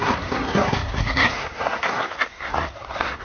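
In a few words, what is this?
footsteps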